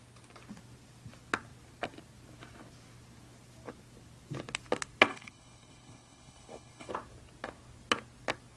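Irregular light taps and clicks of small plastic toy figures knocking on a wooden tabletop as they are handled, with a quick cluster of taps about halfway through. A faint steady hum runs underneath.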